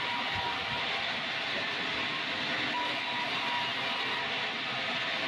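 Sawmill saw running through sengon (albizia) wood: a loud, steady hissing noise with a faint high whine that comes and goes.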